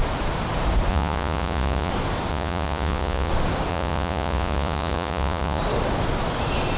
Recorded inside Lickey Hills Country Park with a Zoom H4n.